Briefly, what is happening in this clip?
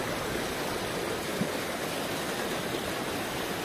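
Fast, muddy river rushing over stones: a steady noise of flowing water.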